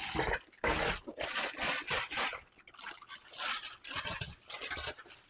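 Crab legs being handled in a clear plastic bag: crinkling plastic and hard shells clacking against each other in irregular bursts.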